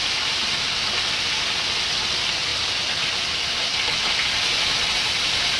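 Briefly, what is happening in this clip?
Whole Indian mackerel frying in hot oil in a wok: a steady loud sizzling hiss.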